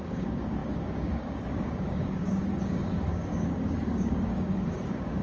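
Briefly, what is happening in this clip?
A freight train's cars, covered hoppers and flatcars, rolling past close by with a steady rumble of wheels on the rails.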